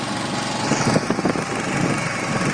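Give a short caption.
Kohler 25 hp gas engine running steadily, driving a small 25-cubic-foot feed mixer that tumbles chopped hay, with a few sharp knocks from the mixer.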